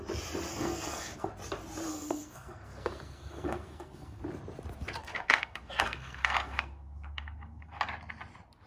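Hard plastic toy pieces and blocks clicking and knocking together as they are handled, in an irregular run of clicks that grows busiest and loudest a little past halfway.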